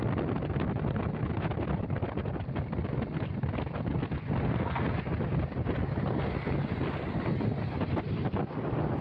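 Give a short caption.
Heavy wind buffeting on the microphone of a phone carried on a moving motorcycle, mixed with the steady running of motorcycle engines and road noise.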